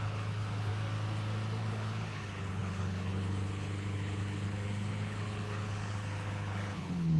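An off-road 4x4's engine held at steady high revs, then a brief loud surge near the end as the revs fall away quickly.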